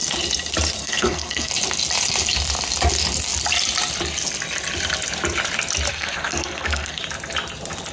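Water being poured from a mug into a kadhai of hot oil with cumin, splashing with many small crackles, the noise easing toward the end.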